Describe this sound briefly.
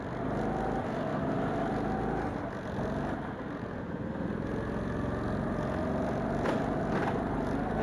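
Go-kart motor heard from the driver's seat, its pitch climbing as the kart accelerates along the straights and dropping back for the corners, over and over, with the sound ringing in a large indoor hall.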